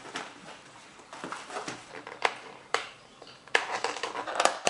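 Thin plastic carrier bag rustling as it is untied from stacked disposable takeout boxes, then the boxes' clear plastic lids crackling and snapping as they are pried open, with a quick run of sharp clicks in the last second and a half.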